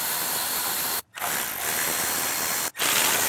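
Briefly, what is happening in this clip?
Handheld power tool running steadily as it spins out the 10 mm bolts around an engine's valve cover, in three stretches that each stop abruptly.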